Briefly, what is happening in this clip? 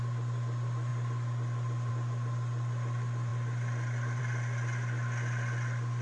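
South Bend 13-inch metal lathe running steadily with its feed drive gears disengaged.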